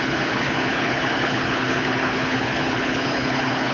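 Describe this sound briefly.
Loud, steady din of a ship's engine room with its Mitsubishi 1400 hp marine diesel engine running at constant speed, a deep even hum under a dense mechanical roar.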